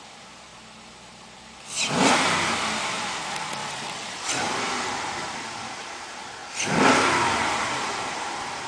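2006 Pontiac GTO's 6.0-litre LS2 V8 running at idle and blipped three times, about two seconds apart; each rev climbs sharply, then falls back slowly to idle.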